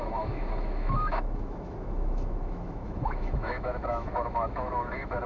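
Muffled voices talking inside a car cabin, with a pause in the middle, over the low steady rumble of the car moving slowly.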